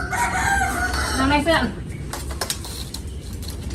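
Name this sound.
animal call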